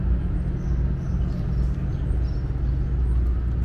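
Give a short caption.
Steady low hum of an idling engine or heavy machinery, with outdoor city background.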